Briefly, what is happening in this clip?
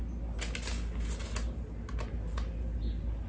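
Long paper till receipt being unfolded and handled: irregular light rustles and crinkly clicks.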